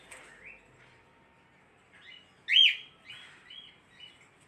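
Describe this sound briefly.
A caged budgerigar chirping and chattering in runs of quick notes.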